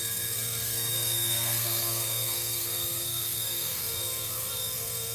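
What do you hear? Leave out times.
XK K110 micro RC helicopter hovering with its brushless tail motor: a steady whine from the rotors and motors.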